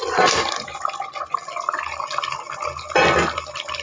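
Marinated chicken tipped from a steel bowl into hot oil and cooked tomato masala in an aluminium pressure cooker, sizzling and bubbling, with two louder splashes about half a second in and a little after three seconds in.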